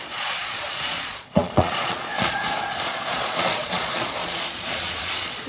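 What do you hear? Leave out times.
A clear plastic bag rustling and crinkling as floured dough is handled in it on a wooden board.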